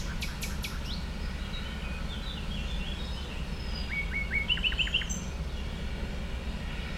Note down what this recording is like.
in the fields direction Chorzów, allotment garden, a nightingale, a chuckoo, wind and various anthropogenic sounds of unclear origin, (Sony PCM D50, DPA4060)